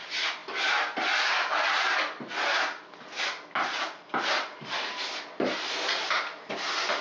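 Hand tool spreading Laticrete liquid waterproofing membrane over wall backer board in quick back-and-forth strokes, about two a second.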